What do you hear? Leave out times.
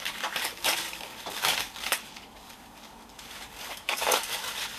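Clear plastic packaging crinkling and rustling as it is cut open and pulled off a metal flue clamping band, with irregular crackles and clicks.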